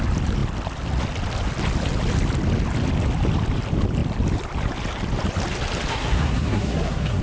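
Wind buffeting the microphone over the rush of a river's current: a steady, gusting low rumble with no distinct events.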